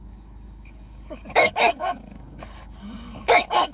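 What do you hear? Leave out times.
Pug barking in short, sharp barks.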